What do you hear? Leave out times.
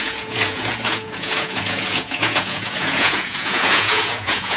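Pancit canton noodles sizzling in a hot wok over a gas burner, an uneven hiss.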